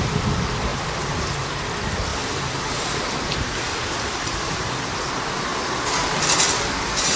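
Steady outdoor background noise with an uneven low rumble, and two short bursts of hiss near the end.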